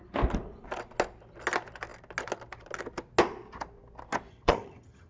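Lid of an aluminium Iceco VL45 12-volt fridge being shut and its metal latches snapped closed: a run of sharp clicks and knocks, the loudest about halfway through.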